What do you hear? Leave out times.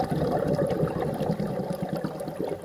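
Scuba regulator breathing underwater.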